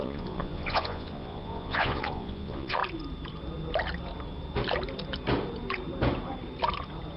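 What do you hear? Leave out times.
Water sloshing and lapping against a small boat.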